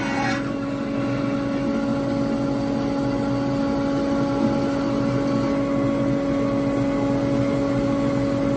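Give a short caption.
Laguna 14BX bandsaw with a carbide-tipped blade running free between cuts, a steady hum.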